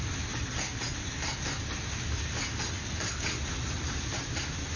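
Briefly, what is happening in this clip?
Freight train of open-top coal wagons rolling steadily past: a continuous rumble of wheels on rail, with frequent short clicks as the wheels run over the rail joints.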